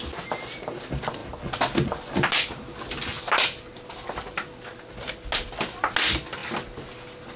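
Pencils scratching and tapping on paper, with three louder, sharp swishes of paper sheets being handled, a few seconds apart.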